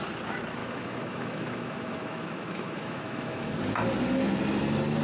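City street traffic noise, with a sharp click about three and a half seconds in, after which a vehicle engine is heard rising in pitch as it accelerates away.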